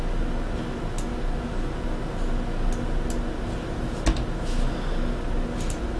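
Computer mouse clicking a few times at irregular intervals, one click louder about three and a half seconds in, over a faint low hum.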